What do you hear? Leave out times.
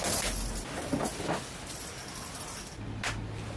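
Metal snap buttons on a satin bomber jacket popping open as the front is pulled apart.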